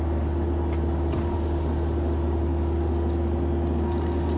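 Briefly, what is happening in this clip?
A heavy engine running steadily at an even speed, with scattered short clicks, knocks and scrapes over it.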